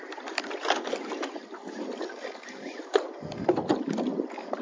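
Small waves lapping and slapping against a boat's hull, with scattered light ticks.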